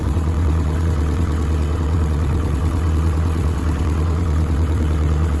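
An engine idling steadily: a low, even hum under a rushing noise. About a third of half a second in, the sound changes abruptly and becomes fuller.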